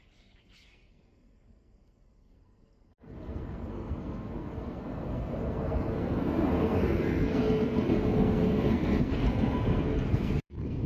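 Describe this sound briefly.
Passenger train rolling in along the station platform.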